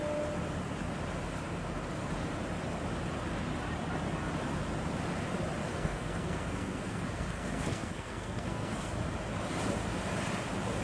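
Wind buffeting the microphone over rushing, churning water from boat wakes, with the low steady drone of boat engines underneath.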